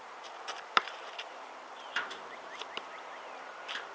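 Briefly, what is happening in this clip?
A basketball striking the rim, backboard and court during repeated missed shots.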